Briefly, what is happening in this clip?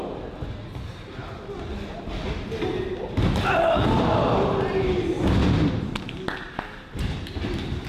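Wrestlers' bodies hitting the ring canvas in repeated heavy thuds, with shouts and yells from the wrestlers and crowd in between.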